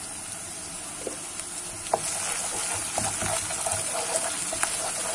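Fried onion with tomato and pepper paste sizzling in oil in a frying pan. From about two seconds in, a wooden spatula stirs it and knocks against the pan several times.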